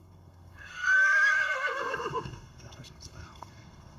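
A horse whinnying once, about a second in: a loud, high call that falls in pitch and quavers as it dies away, lasting about a second and a half.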